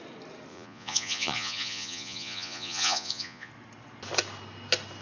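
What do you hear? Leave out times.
Close kitchen handling sounds: liquid splashing and dripping as a hand works kombucha SCOBYs in a glass jar.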